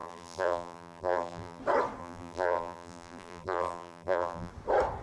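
A dog barking steadily and rhythmically, about one and a half barks a second, while it guards a helper in the blind: the hold-and-bark of IPO protection work.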